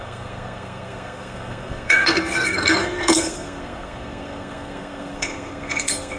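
Steel liner clamping bar being set over the studs on a cast-iron engine block: a few loud, ringing metal clanks about two seconds in, then lighter metal clinks near the end as a nut is worked on a stud.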